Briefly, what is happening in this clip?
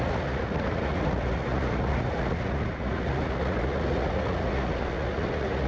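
Steady rush of wind over the microphone with the tyre and road noise of a car driving along a road.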